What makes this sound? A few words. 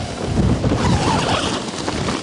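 wind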